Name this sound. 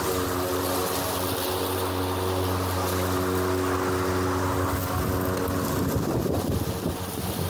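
lawn mower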